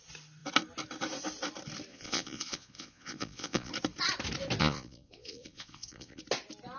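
A small stick stirring and tapping in a plastic bottle cap full of glue and toothpaste, making a quick irregular run of light clicks and scrapes.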